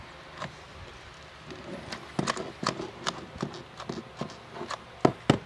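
Hot glue gun being worked along a stair nose: a scattering of light clicks and taps, with a few sharper knocks about four and a half seconds in.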